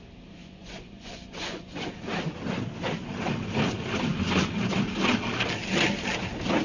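Car wash water jets from an in-bay automatic spraying over the car, heard from inside the cabin. It is a rhythmic swishing, about three strokes a second, that grows louder from about half a second in, over a steady machine hum.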